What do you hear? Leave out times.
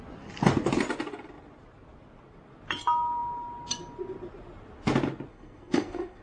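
Steel differential parts clinking and clanking as they are handled on a workbench.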